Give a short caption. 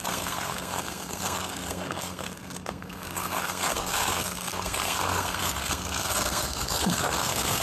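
Tissue-paper wrapping crinkling and rustling as a wrapped package is lifted out of a cardboard box and handled.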